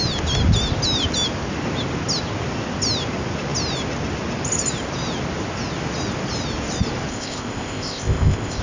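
A flock of goldfinches calling from a tree: many short, high call notes, each slurred downward, overlapping and repeated throughout. A couple of faint low thumps come through underneath.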